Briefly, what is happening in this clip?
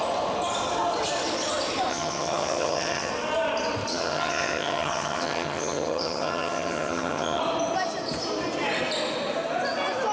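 Basketball game in an echoing sports hall: the ball bouncing on the court, with players' voices and shouts throughout.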